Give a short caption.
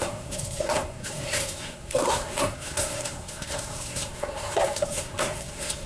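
A flat steel tumbler pressing and mashing boiled potato and aubergine with onion in a pan: faint soft squishing with irregular light knocks and scrapes of the glass against the pan, about half a dozen in all.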